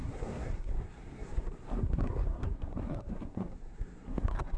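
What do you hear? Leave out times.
Heavy wind buffeting on a helmet-mounted camera of a motorcycle riding at speed, with the bike's engine running underneath.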